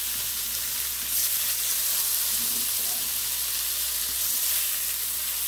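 Sauteed vegetables sizzling steadily in a hot pan.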